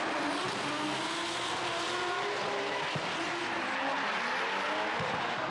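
Drift cars sliding in a tandem drift: engines revving hard, their pitch stepping up and down with the throttle, over the continuous squeal and hiss of tyres skidding sideways on the asphalt.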